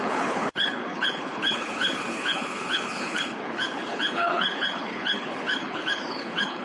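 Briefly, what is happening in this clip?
Crested goshawk calling.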